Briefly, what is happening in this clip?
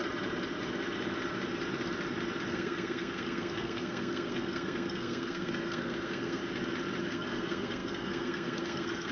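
Precision hone running steadily, its mandrel spinning and honing a piston's wrist-pin bore.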